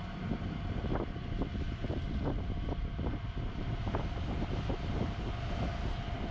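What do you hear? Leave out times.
4x4 SUV driving off-road.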